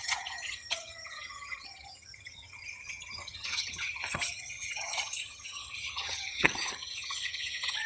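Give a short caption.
Water from a garden hose splashing and dripping onto soil and plants, with many small irregular ticks and patters.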